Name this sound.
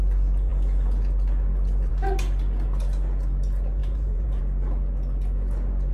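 monkey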